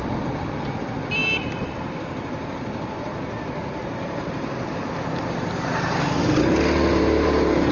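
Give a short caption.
Motorcycle running steadily through street traffic, with road and traffic noise throughout.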